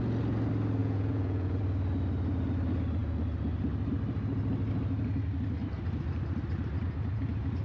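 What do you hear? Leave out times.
Cruiser motorcycle engine running under way, heard from the rider's seat. Its note steps up and down several times with gear changes.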